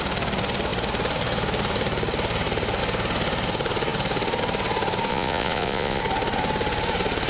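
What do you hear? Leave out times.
Light helicopter running on the ground with its rotor turning: a loud, steady engine and rotor noise with a fast low pulsing.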